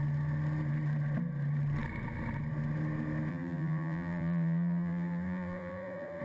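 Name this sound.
race car engine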